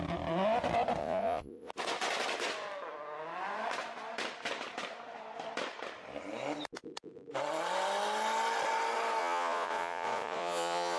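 Modified cars, among them a Vauxhall Astra and a Skoda Octavia, pulling away hard: engines revving up and down with gear changes and a run of sharp exhaust pops and crackles, then one engine revved up and held high for about four seconds near the end.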